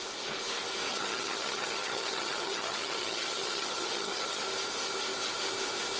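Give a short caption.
High-velocity pet dryer blowing steadily: rushing air with a faint whine.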